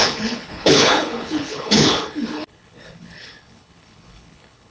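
A man's three heavy exhales about a second apart, the first the loudest, as he breathes hard from lifting weights.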